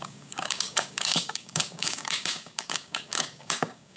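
Scissors cutting open a clear plastic wrapper: an irregular run of sharp snips and plastic crackles, starting about half a second in and stopping shortly before the end.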